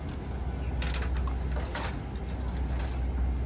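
Steady low hum of an airliner cabin, with several short bursts of clicking and rustling in the middle as a pair of over-ear headphones is handled.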